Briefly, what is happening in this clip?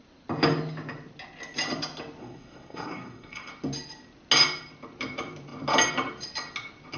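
Small steel parts clinking and knocking irregularly as a gear is handled and fitted onto a shaper's mounting arbor.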